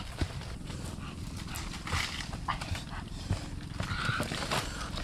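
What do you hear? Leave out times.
Dry sticks and twigs crackling and snapping, with brush rustling, as an armful of firewood is pulled from the undergrowth, carried and set down on the ground. The sound is a string of short irregular cracks.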